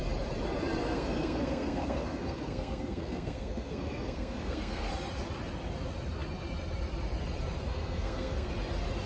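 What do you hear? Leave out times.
Double-stack intermodal freight train's container well cars rolling past: a steady, loud rumble of steel wheels on the rails.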